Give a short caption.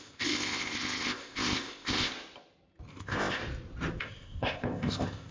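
Hand tools and metal parts clattering during work on a transmission mount: irregular knocks and clicks.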